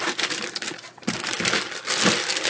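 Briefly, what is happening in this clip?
Plastic protective bag crinkling and rustling as hands handle it.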